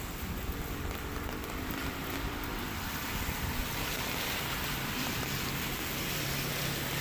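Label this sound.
engine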